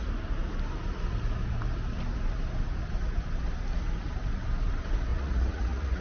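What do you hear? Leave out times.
Steady low rumble of outdoor city ambience, with no single event standing out.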